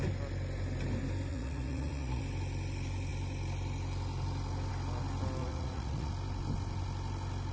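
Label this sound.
backhoe loader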